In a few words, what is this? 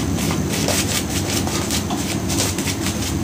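shaving brush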